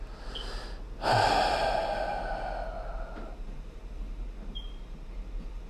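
A person sighing into the microphone: a faint breath in, then a loud long breath out about a second in that fades away over about two seconds.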